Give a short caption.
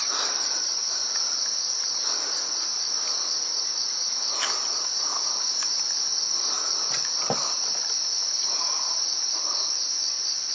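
Insects chirping in a steady high-pitched chorus.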